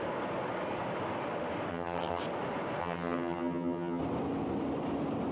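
Steady noise of engines and airflow inside a KC-135 tanker aircraft in flight, with two short high beeps a little over two seconds in. A steady low hum joins past the halfway point.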